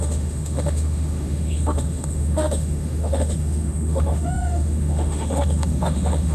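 Animal calls: scattered short chirping calls and one rising-then-falling call about four and a half seconds in, over a steady low rumble and a thin steady high tone.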